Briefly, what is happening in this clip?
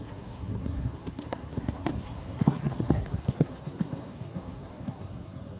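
Haflinger stallion cantering on grass turf, its hoofbeats dull and uneven.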